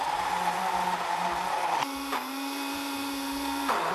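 Electric immersion blender running in a plastic beaker, puréeing blanched curly endive into a cream. Its motor pitch jumps higher about halfway through and drops back near the end as the load on the blades changes.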